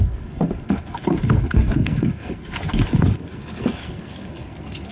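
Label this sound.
kayak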